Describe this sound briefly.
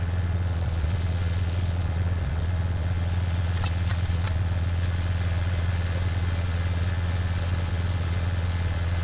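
Portable bandsaw sawmill's gas engine running steadily.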